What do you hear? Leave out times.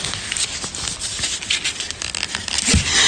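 Foil wrapper of a football trading-card pack being handled and torn open, with faint rustling and crinkling as the cards are slid out.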